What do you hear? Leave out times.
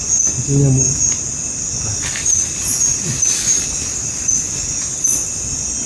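Night chorus of crickets and other insects in tropical forest: a steady, high-pitched trilling.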